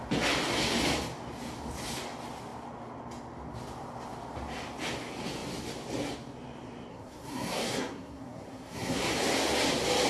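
Notched steel trowel scraping and spreading thinset mortar across a concrete floor, in a series of uneven strokes, the longest and loudest near the end.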